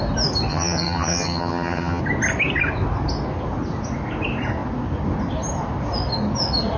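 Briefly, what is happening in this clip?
Songbirds singing.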